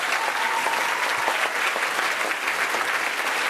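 Steady applause from a hall audience and a choir on stage, many hands clapping at once.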